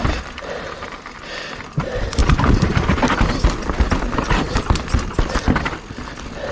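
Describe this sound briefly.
Full-suspension mountain bike (2021 Giant Reign Advanced Pro 29) riding a rough dirt singletrack: tyres rolling over dirt, roots and rock with constant irregular rattles and knocks from the bike, heard close up from a chest-mounted camera.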